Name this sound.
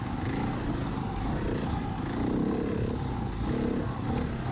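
motorcycle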